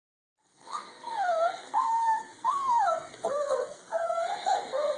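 Young puppies whimpering and whining: a string of high-pitched cries that slide up and down, several overlapping, starting about a second in.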